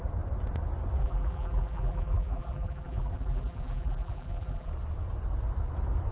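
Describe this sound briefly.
Wind buffeting the microphone in a low, irregular rumble.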